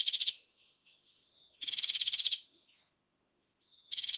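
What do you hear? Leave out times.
Prenjak lumut bird-lure recording.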